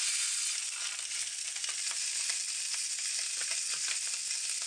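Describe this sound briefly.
A butterflied salted mackerel frying in hot oil in a frying pan: a loud, steady sizzle that starts suddenly as the fish goes in, with scattered pops of spitting oil.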